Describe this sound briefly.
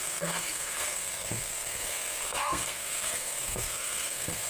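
Stir-fried noodles, vegetables and sausage sizzling in a hot nonstick frying pan while being tossed.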